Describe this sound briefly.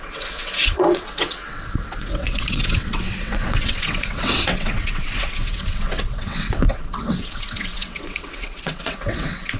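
Hard-boiled eggshells being cracked and peeled by hand: faint crackling and small clicks.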